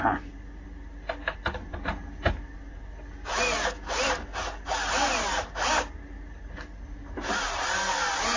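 Cordless drill-driver driving screws into a chainsaw's plastic housing: the motor runs in short bursts, its pitch rising and wavering as each screw bites, with a longer run near the end.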